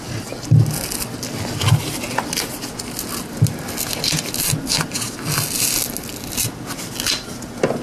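Rubber grip cover being peeled off a Canon EOS 6D camera body, its adhesive letting go with soft, irregular tearing and crackling and a few sharp clicks.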